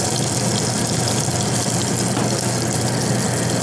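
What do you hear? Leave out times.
Cherry tomatoes frying in olive oil in a small nonstick pan: a steady sizzle with a few sharp pops as the tomato skins burst.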